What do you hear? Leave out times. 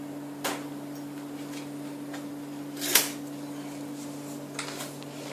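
High chair frame tubes being handled and fitted together.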